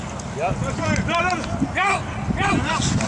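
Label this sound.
human voice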